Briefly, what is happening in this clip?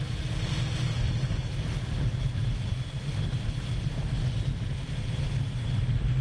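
Suzuki sports bike riding at speed, heard from the rider's position with heavy wind noise over the microphone and the engine underneath.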